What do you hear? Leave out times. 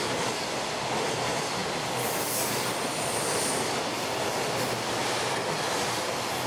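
Freight train of container wagons passing at speed along a station platform: a continuous loud roar and rattle of wheels on rail, with brief high-pitched wheel squeals several times.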